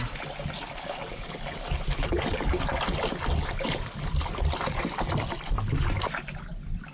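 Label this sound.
pouring water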